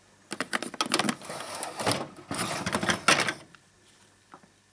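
Old HP 43X toner cartridge being pulled out of an HP LaserJet 9050, its plastic housing scraping and clattering against the printer for about three seconds, then a faint click near the end.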